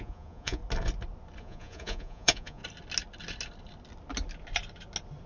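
A locker key on a coiled wristband jangling and clicking as it is worked in a personal locker's lock, then the locker door opening: a run of small metallic clicks and jingles over a few seconds.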